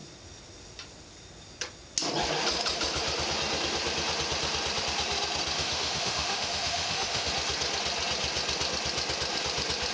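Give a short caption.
10 hp Briggs & Stratton single-cylinder engine on a Simplicity 7010 garden tractor, started with the key.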